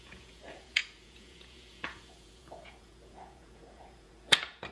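A few sharp clicks and knocks of kitchen utensils being handled and set down on a countertop. The loudest comes about four and a half seconds in, with a weaker one just after it.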